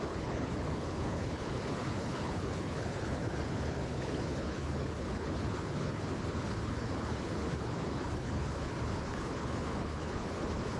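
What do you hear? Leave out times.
Loud, steady rush of a fast river's current, running high after rain.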